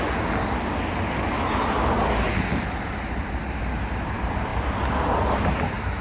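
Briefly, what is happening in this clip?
Road traffic passing close by, with cars going past one after another.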